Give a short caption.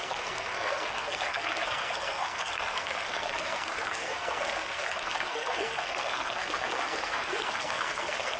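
Steady flowing river water, a continuous trickling and babbling rush.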